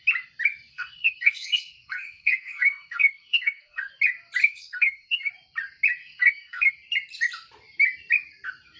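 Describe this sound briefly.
Yellow-vented bulbul chirping continuously.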